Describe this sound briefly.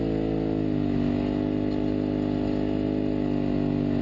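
2017 Polaris RZR Turbo side-by-side's turbocharged twin-cylinder engine, heard from inside the open cab, running under way.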